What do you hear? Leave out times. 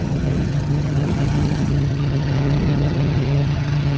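Motorcycles running at low speed in a slow procession, heard from one of the bikes: a steady low engine rumble.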